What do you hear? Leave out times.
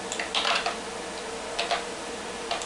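Scattered clicks from a computer keyboard and mouse, a few at a time with pauses between, over a steady background hiss with a faint hum.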